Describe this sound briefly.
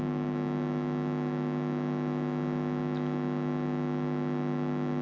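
Steady electrical mains hum with many evenly spaced overtones, unchanging throughout.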